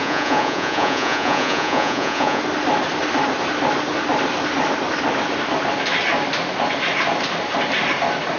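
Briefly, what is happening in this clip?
Ammunition production machinery running, with a dense, continuous metallic clatter of brass cartridge cases being handled and a faint steady hum underneath.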